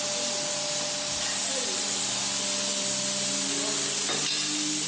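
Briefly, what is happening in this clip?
Aluminium die casting machine spraying release agent onto the open die.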